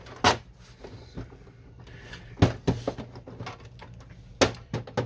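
Several sharp plastic clicks and knocks from an inkjet printer's plastic scanner lid and top cover being handled and lifted open, the loudest about two and a half seconds in and a cluster near the end.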